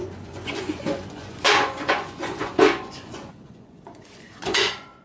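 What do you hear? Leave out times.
Steel fire poker scraping and knocking inside a sheet-steel camp wood stove's firebox as the embers are stirred, in a series of metal scrapes and clanks.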